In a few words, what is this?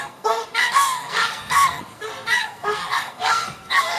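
goose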